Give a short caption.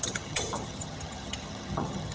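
Scattered sharp metal clicks and taps from hands and tools working the mounting bolts of a pneumatic vane actuator's spring unit.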